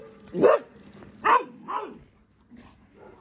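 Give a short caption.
Dogs barking in play.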